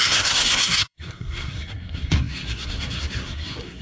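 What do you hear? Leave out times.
Handheld drill spinning a wire brush against a steel exhaust pipe, cleaning it down to bare metal, the motor's pitch wavering under load.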